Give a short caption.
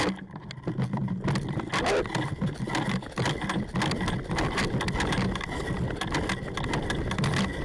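Airsoft electric rifle firing on full auto: a fast, even mechanical rattle of shots.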